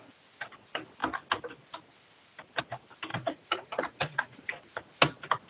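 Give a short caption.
Computer keyboard typing: a run of faint, irregular keystroke clicks.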